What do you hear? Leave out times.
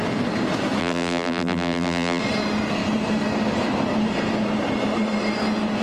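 BNSF freight train passing close.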